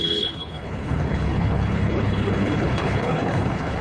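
A short horn toot, pitched and bright, for about the first half second, over a steady low rumble of vehicle noise that continues.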